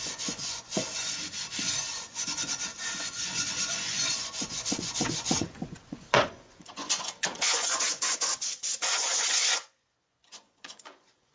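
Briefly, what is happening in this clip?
Hand-held abrasive stone scrubbed over the rusty table of a bench drill press to take off the rust.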